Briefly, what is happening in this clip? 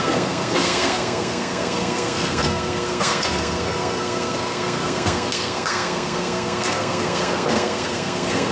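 Hydraulic book building-in press and bookbinding-shop machinery running with a steady hum, broken by several sharp clacks and knocks at irregular intervals as book blocks are loaded and the press stations work.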